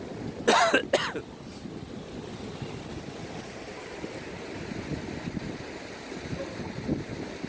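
A person coughs twice in quick succession about half a second in, over a steady rush of wind noise on the microphone.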